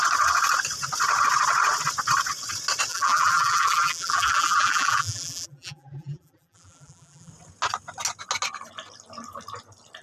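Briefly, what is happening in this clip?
Kitchen cooking sounds at a steel pot on a gas stove.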